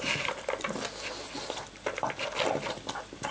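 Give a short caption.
A dog eating dry kibble from a plastic slow-feeder bowl.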